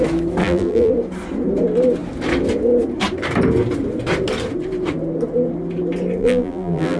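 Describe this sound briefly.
Many tippler pigeons cooing together in overlapping, repeated coos, with scattered sharp clicks among them.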